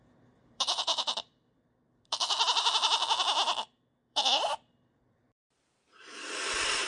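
Goats bleating: three quavering bleats, a short one, a long one of about a second and a half, then another short one. Later a rush of noise swells and fades.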